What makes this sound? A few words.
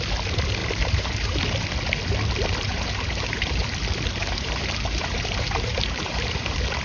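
water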